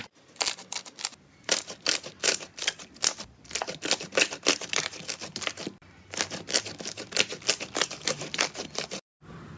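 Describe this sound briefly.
Slime ASMR handling sounds. First comes a small rake crunching and scraping through a tray of foam beads in dense, rapid clicks.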